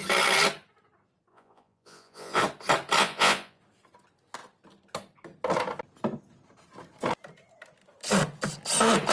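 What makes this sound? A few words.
impact driver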